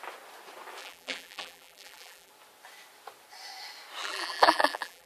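Baby breathing and sniffling, settling after a bout of crying. A little over four seconds in comes a short louder sound, with two sharp knocks close together.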